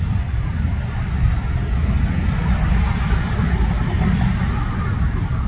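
Steady low outdoor rumble with a faint hiss above it, and faint short high ticks every second or so.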